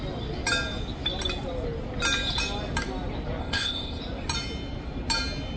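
Small metal percussion struck over and over with a bright, ringing clink, about two to three strikes a second but uneven, keeping the beat for a Ba Jia Jiang troupe's ritual steps. Voices sound over it early on.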